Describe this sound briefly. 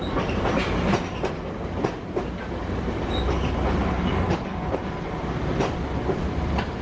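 Virginia Railway Express bilevel passenger cars rolling past close by: a steady rumble of wheels on rail with irregular sharp clacks.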